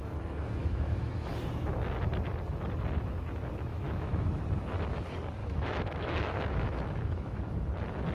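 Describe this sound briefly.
Wind buffeting the microphone of a camera on a moving vehicle, rising and falling in gusts over a steady low rumble of engine and road.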